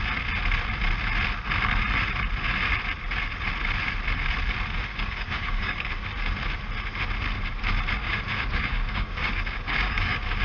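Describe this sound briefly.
Suzuki V-Strom 650 motorcycle's V-twin engine running at road speed, mixed with wind rushing over the microphone.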